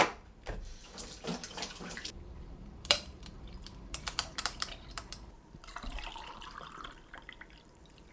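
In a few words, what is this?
pouring water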